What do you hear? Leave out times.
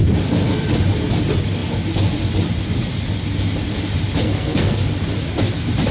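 EPL9T electric commuter train rolling along, its wheels clacking irregularly over rail joints and points with a continuous rumble.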